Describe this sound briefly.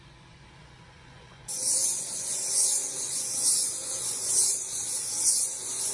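Fendt combi baler's bale wrapper winding silage stretch film around a round bale.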